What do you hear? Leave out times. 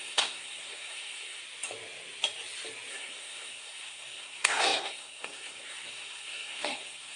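Cauliflower and egg sizzling as they fry in a metal pan, with a spatula scraping and knocking against the pan at irregular intervals as the mixture is stirred.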